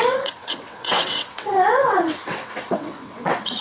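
Two faint, high-pitched cries, each rising then falling in pitch over about half a second, one at the start and one about two seconds in, with a few soft clicks between.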